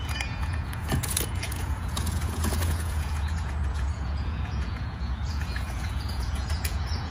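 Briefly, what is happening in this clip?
Steady low wind rumble on the microphone, with a few short clicks and flutters as a Steller's jay takes off from a plastic garden chair.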